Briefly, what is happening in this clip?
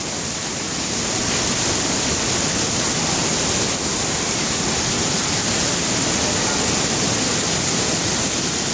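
Steady rush of water pouring down an open water slide's flume into its runout.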